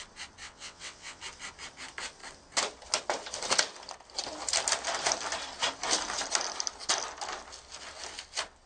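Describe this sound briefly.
Hand tools working corrugated polycarbonate roofing sheet: the cutter's blade crackles and clicks as it bites through the plastic, with bouts of scraping as a blade is drawn along the sheet.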